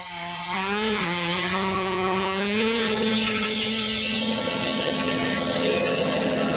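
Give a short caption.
50cc mini ATV engine running at high revs.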